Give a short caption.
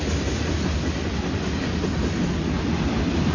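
CN freight train's cars rolling past close by.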